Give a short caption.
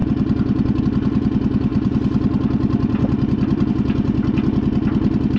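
Small boat's engine running steadily at cruising speed.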